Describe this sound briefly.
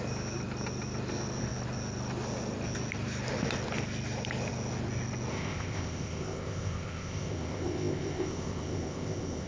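A UTV spray rig's engine running steadily a long way off across open pasture, heard as a low, even hum.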